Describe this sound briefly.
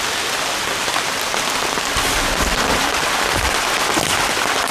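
Steady rain falling on surfaces.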